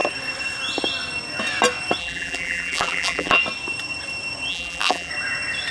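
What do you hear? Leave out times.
Cleaver chopping carrots on a thick wooden chopping block.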